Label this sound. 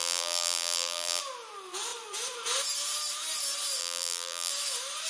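angle grinder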